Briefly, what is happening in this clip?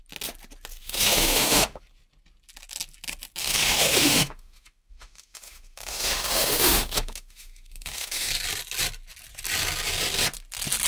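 Velcro hook-and-loop circles being peeled off a hook-and-loop board one after another.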